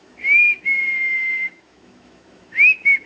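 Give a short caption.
A person whistling to call a dog.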